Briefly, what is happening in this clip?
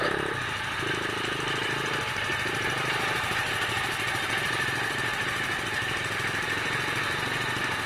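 Monowheel's engine running steadily as it is ridden, heard from a camera mounted on the machine.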